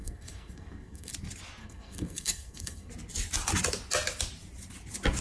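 Thin plastic protective film being peeled and crinkled off a cordless hair trimmer by gloved hands: irregular crackles and rustles, loudest around three and a half seconds in.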